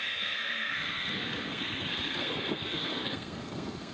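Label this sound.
whine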